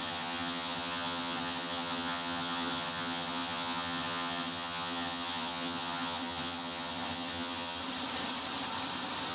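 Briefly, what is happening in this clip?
Vertical band sawmill running steadily as its blade rips lengthwise through a large timber, with a steady high whine over the noise of the cut.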